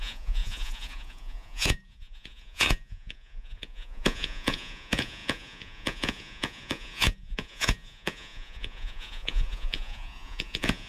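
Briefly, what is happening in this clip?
Fireworks shells firing from mortar racks close by: dozens of sharp bangs in quick, irregular succession, several bunched together at times, with crackling hiss between them.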